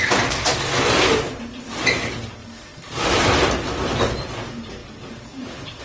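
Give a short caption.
Roller window shutter being pulled up, its slats rattling as they roll up, in two long pulls with a sharp click between them.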